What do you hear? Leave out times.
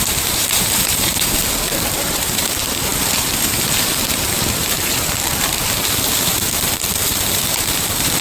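Wood campfire crackling, with scattered sharp pops over a steady hiss.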